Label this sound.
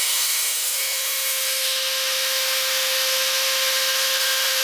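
table saw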